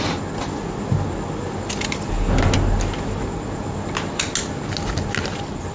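Handling noise: scattered small clicks and clinks of hard objects, with a brief low rumble about two and a half seconds in and a jangling metallic rattle near the end.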